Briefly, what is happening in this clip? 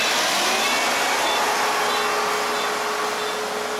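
Four-row rice combine harvester's engine restarted after stalling: a brief crank.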